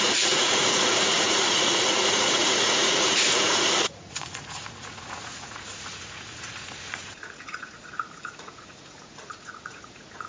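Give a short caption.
A few knocks and clatters.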